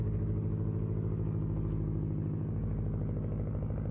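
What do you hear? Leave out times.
Subaru STI's turbocharged flat-four idling steadily through an aftermarket exhaust, just after being started.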